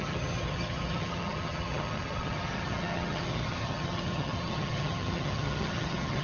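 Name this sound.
fuel pump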